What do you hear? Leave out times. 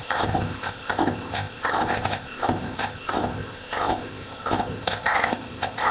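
Electric hand mixer with twin beaters running in thick cake batter in a glass bowl.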